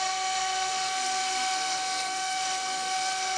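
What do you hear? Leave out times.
Surface grinder with a Harig Grind-All fixture running with a steady high whine.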